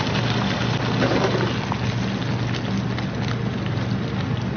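Thick red tomato-and-pepper sauce simmering in a pan, a steady sizzle with small scattered pops, over a low steady hum.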